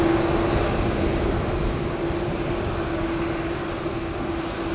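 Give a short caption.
Boeing 747-8F freighter's four GEnx-2B jet engines at taxi power as the aircraft taxis past.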